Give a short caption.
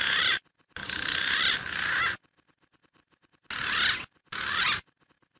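Recorded punai (green pigeon) lure calls: short bursts of whistling, warbling calls and chirps with abrupt silent gaps between them.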